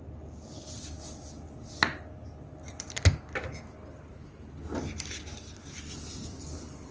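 Light taps and clicks of small objects being handled, the loudest a knock with a dull thump about three seconds in, with faint rustling in between.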